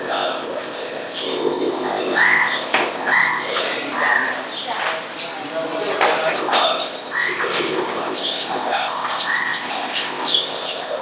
Street/ ၂၈လမ်း, Mandalay, Myanmar (Birma) - ein daw yar pagoda mandalay
ein daw yar pagoda mandalay. birma.
27 February 2020, 09:49